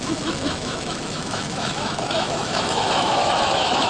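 Audience applause with faint crowd voices, the clapping growing louder and fuller about three seconds in.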